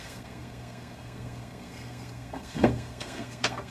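A few light clicks and a sharp knock near the end, from the power window switch and wiring inside the car door being handled, over a low steady hum.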